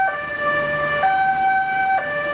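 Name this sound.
level-crossing alarm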